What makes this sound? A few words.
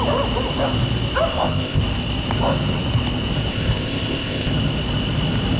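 insects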